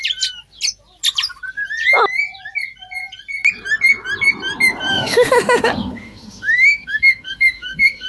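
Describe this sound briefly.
Parakeets chattering.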